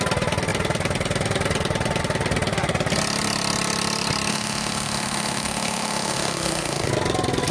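Small quad bike (ATV) engine idling with a fast, even putter. About two and a half seconds in it changes to a steadier, higher running sound as the bike is driven.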